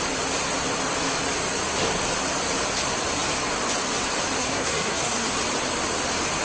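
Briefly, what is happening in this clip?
Steady mechanical running noise of a slat-type spiral conveyor and its geared motor drive carrying rolls, with a few faint clicks.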